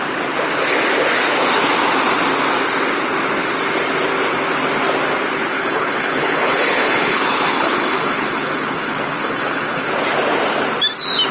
Bostanci emre yücelen sound recording binaural seagul seabirds crows waves relaxation